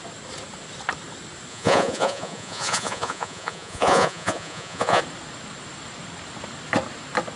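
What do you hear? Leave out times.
Irregular knocks and clatters of stones and hand tools handled during cobblestone wall building, about a dozen, louder and more frequent in the first two-thirds, over a steady hiss.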